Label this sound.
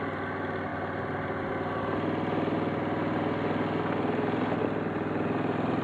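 ATV engine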